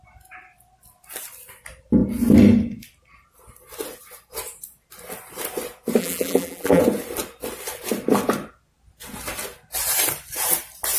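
Dried corn husk strips rustling and crinkling in irregular bursts as hands press and handle them on a paper cone, with a louder bump about two seconds in.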